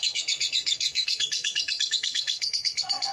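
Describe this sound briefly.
Fischer's lovebird ngekek.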